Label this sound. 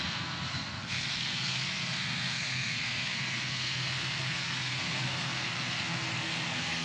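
airplane engine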